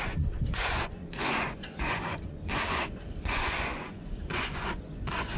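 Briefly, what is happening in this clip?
A plastic scoop scraping and scooping through loose dry sand, spread over a painted deck for an anti-slip finish.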